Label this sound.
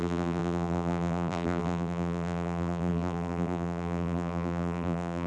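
roller coaster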